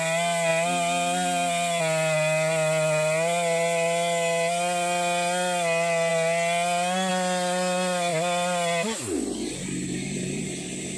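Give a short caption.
Gas chainsaw in an Alaskan chainsaw mill running at full throttle, ripping a 1-inch board lengthwise from a cedar flitch. Its steady high engine note dips in pitch under load and recovers.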